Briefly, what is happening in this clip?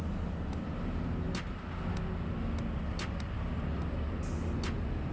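Motor vehicle running: a steady low rumble with a hum, and scattered sharp ticks throughout.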